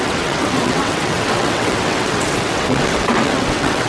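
Steady hiss of room noise, with two short taps of chalk on a chalkboard about three seconds in.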